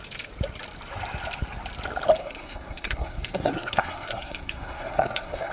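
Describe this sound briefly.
Water bubbling and trickling, with many small clicks throughout and a few louder gurgling surges.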